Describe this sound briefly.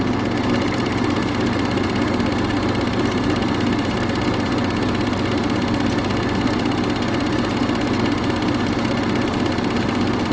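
Steady mechanical running noise with a constant hum, unchanging across the picture's cuts: an 8mm film projector running during the film's transfer.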